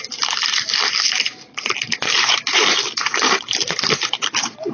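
Foil trading-card pack wrappers crinkling and tearing as packs are handled and opened by hand, a quick irregular run of rustles that thins out near the end.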